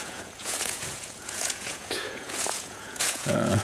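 Footsteps through dry fallen leaves and forest undergrowth, a string of soft irregular rustles and crunches.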